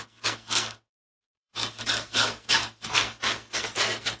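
Scissors cutting brown paper into thin strips: three quick snips, a pause of about a second, then a steady run of about eight more.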